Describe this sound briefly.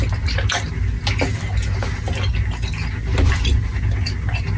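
A person chewing a soft, taffy-like fruit candy close to the microphone, with wet mouth clicks and smacks at irregular moments.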